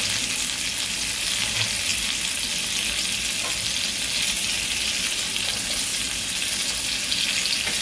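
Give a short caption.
Onion strips sizzling steadily in hot grease left from frying hamburger patties, just added to the pan.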